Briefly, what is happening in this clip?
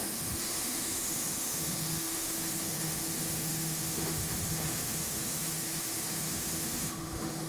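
Hydraulic wet-mix concrete kerbstone press running: a steady hiss over a low machine hum.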